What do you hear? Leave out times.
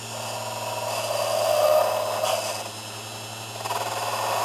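Small lathe running with a steady motor hum while a tool scrapes against the spinning cast-iron piston blank.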